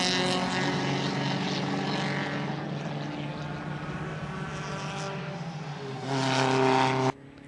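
A Talbot-Lago T120 pre-war sports car's engine running at speed as the car passes and draws away, fading steadily. Near the end another car's engine swells for about a second, then cuts off suddenly.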